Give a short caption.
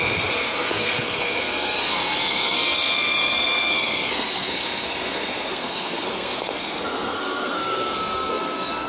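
Brushless electric motor and propeller of an E-flite UMX J-3 Cub micro RC plane in flight.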